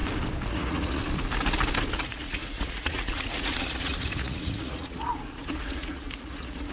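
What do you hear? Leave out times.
Mountain bike descending a dirt trail, heard from a camera mounted on the rider: wind buffets the microphone, knobby tyres roll on packed dirt and gravel with a steady low hum, and the bike rattles and knocks over bumps throughout.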